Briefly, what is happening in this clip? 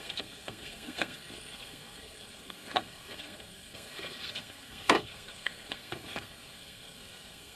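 Steady drone of forest insects with scattered sharp knocks and clatter of bamboo poles being handled and climbed on.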